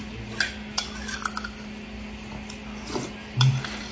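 Metal spoon scraping and clinking against a ceramic plate while spooning up leftover sauce: a few sharp clicks and short ringing clinks. A low thump about three seconds in.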